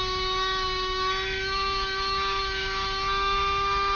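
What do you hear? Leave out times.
Small handheld rotary nail grinder running at a steady speed with an even whine, filing down a pet bird's nails.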